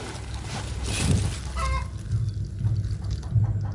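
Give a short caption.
Chickens clucking now and then over a steady low rumble.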